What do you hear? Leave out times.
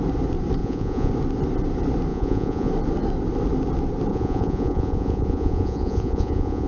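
Road and engine noise inside a moving car's cabin: a steady low rumble of tyres and engine.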